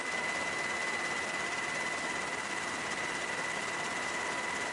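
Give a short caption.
Steady engine and rotor noise of a helicopter heard from aboard.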